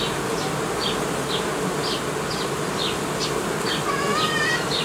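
Honeybees humming steadily around an open hive while a brood frame is held up out of it, with short high chirps about twice a second over the hum.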